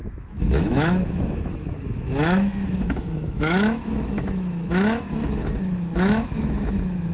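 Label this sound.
car exhaust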